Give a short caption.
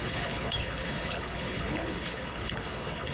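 Metal spoon clinking against a ceramic bowl while scooping soft baked macaroni.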